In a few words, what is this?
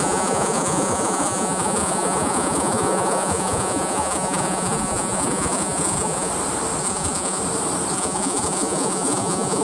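insects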